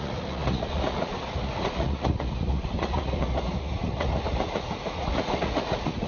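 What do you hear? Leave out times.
A diesel locomotive horn sounds.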